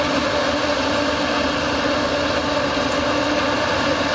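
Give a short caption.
JCB tracked excavator's diesel engine running steadily as the boom and bucket swing, a constant drone with a held hum and a few light knocks from the working machine.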